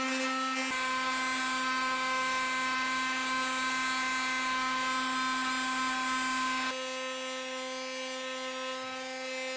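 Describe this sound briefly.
Corded electric sander spinning up and running steadily with a high, even motor hum as it sands a fresh tree branch.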